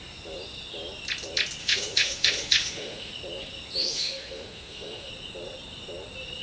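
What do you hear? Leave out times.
Steady insect chorus, crickets buzzing and trilling.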